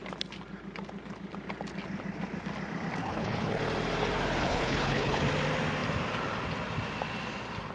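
A van drives past close by on the road, its engine and tyre noise swelling to a peak and then fading away, with wind on the microphone. At first, ponies' hooves clip-clop on the tarmac.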